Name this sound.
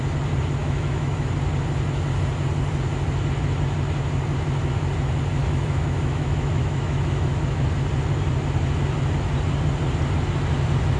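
diesel locomotive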